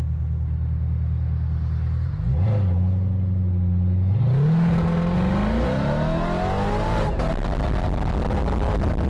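Straight-piped C7 Corvette ZR1's supercharged V8, heard from inside the cabin: it idles, the revs rise briefly, then the car launches hard with the engine pitch climbing steadily. The climb breaks for an upshift near the end and the engine keeps pulling.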